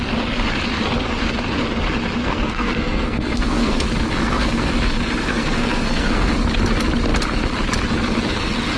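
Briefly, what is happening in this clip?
Diamondback Recoil mountain bike being ridden on a dirt trail: a steady rumble of wind on the camera microphone mixed with tyre noise, with scattered clicks and rattles from the bike.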